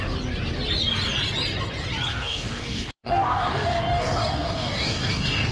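Many caged birds chirping and twittering together over a steady low hum of market activity. The sound drops out briefly about three seconds in, then the chirping resumes with a longer wavering call among it.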